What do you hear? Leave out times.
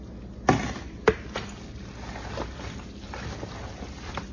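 Banana pepper juice pouring from a plastic jar onto pasta salad.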